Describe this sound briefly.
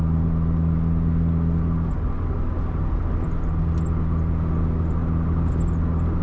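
Motor vehicle engine running at a steady cruising speed, heard from a camera mounted on the vehicle.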